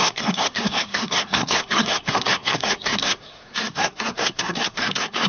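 Folding pruning saw cutting through a small dead aspen log in quick, even back-and-forth rasping strokes. There is a short pause a little past halfway, then the strokes resume.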